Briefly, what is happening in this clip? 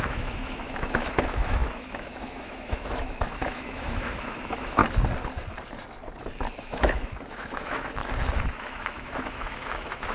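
Mountain bike ridden over rocky dirt singletrack: tyres crunching on dirt and sandstone, with irregular clicks, knocks and rattles from the bike and uneven low rumbles.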